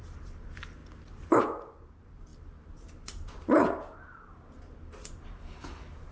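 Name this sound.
puppy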